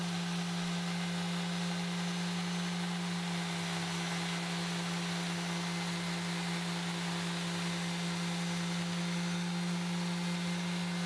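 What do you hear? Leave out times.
Bosch random orbital sander with a 120-grit Velcro disc sanding paint off a narrowboat's steel cabin side, with a vacuum hose drawing off the dust.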